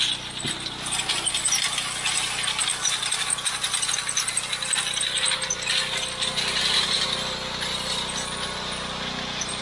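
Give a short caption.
John Deere 33 hay elevator running, its chain rattling and clicking continuously over a steady low hum.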